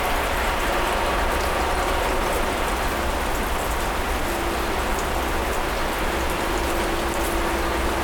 A soundscape of my neighborhood during rain. Recorded from a balcony using ZOOM H5.